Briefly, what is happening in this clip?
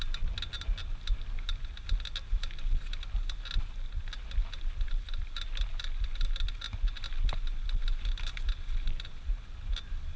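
Loud steady low rumble with a constant patter of small clicks and rattles: the wind and mount noise of a GoPro camera carried along while moving.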